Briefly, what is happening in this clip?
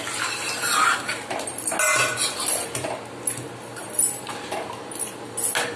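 Slotted steel ladle stirring a besan-and-buttermilk kadhi mixture in a metal kadhai, with irregular clinks and scrapes of metal on metal.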